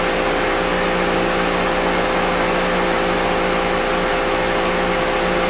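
Steady electrical hum with a faint hiss: room tone. Squeezing the glue bottle makes no sound that can be picked out.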